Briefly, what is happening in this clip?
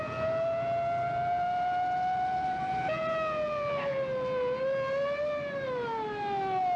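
Police car siren winding up and holding a steady tone.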